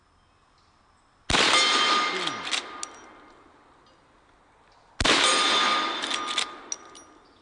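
Two .44 Magnum shots from a Marlin 1894 lever-action rifle, a little under four seconds apart, each with the clang of a hit steel plate that keeps ringing as the report dies away. Small clicks follow each shot as the lever is worked to feed the next round.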